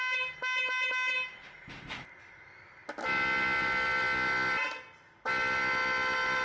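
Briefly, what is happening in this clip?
Electric HB snail horns blowing as their leads are touched to a battery.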